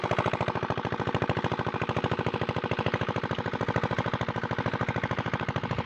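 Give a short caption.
Small Chinese power-tiller-type diesel engine running steadily, driving an irrigation water pump, with rapid, even firing pulses.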